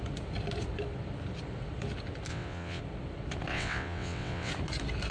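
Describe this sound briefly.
Empty cardboard perfume box being handled and its flaps folded shut: scattered light clicks and taps of card.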